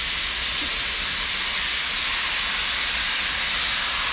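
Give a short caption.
LMS Pacific steam locomotive 6233 Duchess of Sutherland setting off. It gives a short whistle.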